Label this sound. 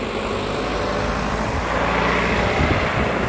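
vehicle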